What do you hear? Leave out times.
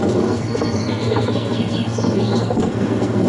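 Small electrically powered monorail ride car running along its elevated track: a steady low hum from the drive.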